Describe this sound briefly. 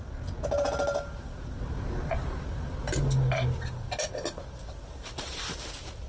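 Small metal cans of wood stain being handled while two stains are mixed into one can: scattered light metallic clicks and clinks, a few with a brief ring, in small clusters.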